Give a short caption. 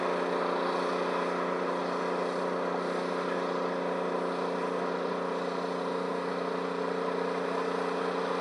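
Diesel engines of streamlined EMD F-unit locomotives pulling a passenger train, giving a steady droning hum as the train approaches.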